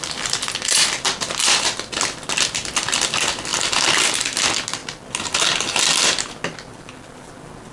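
Small plastic packaging of a rubber keychain crinkling and crackling as it is handled and opened by hand, with two sharp louder crackles about a second and one and a half seconds in; the crinkling stops about six and a half seconds in.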